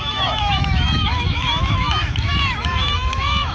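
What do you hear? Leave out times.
Many voices shouting and calling over one another from soccer spectators and players, with no single voice standing out, over a steady low rumble.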